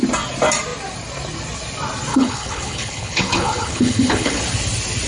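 Okoy (squash and shrimp fritters) sizzling in hot frying oil, a steady hiss, with a few light clinks of a utensil as the fritters are lifted out of the pan.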